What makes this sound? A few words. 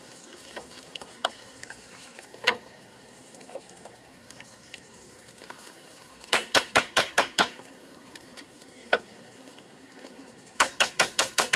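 hammer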